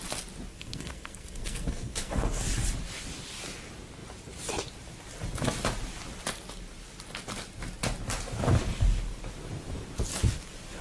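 A cat playing on a fabric-covered sofa: irregular soft thumps, scrabbles and rustles as it pounces on and bats a small paper-wrapped button.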